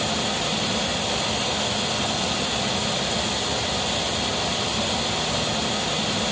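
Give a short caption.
Steady test noise, typical of pink noise, played through JBL SRX PA loudspeakers to measure the sound system with Smaart. It holds a constant level with no breaks.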